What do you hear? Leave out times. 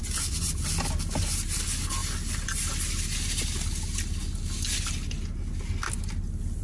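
Steady low hum inside a car cabin, with faint rustling and a few small clicks.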